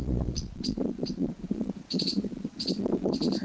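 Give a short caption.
Wind gusting across the microphone in an uneven rumble, with a small bird chirping over it in short, high notes repeated many times.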